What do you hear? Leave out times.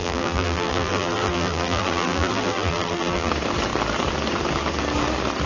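Steady rain falling on a garden, drops hitting wet leaves and a wooden deck.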